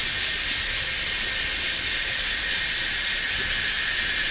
白玉瀑布, Jhiben - Cicadas sound
No water waterfall, Sound from pressure pipe